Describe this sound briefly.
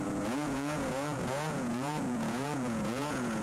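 Ski-Doo MXZ 700 snowmobile's two-stroke engine.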